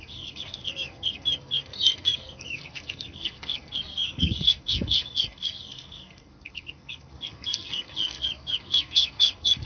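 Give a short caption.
Ducklings peeping: fast, continuous runs of short high-pitched peeps that break off briefly now and then.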